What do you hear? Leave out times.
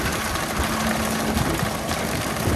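Pole-and-line fishing boat at work: a steady engine hum under a constant hiss of water spray, with many scattered slaps and knocks as skipjack tuna are poled out of the water and land on the deck.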